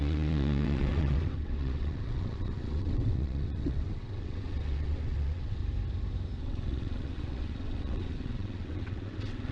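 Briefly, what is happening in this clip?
AKT RX1 motorcycle engine running while riding slowly over a dirt trail.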